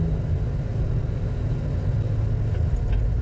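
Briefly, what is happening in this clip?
Heavy logging machine's diesel engine running steadily with a deep, even sound.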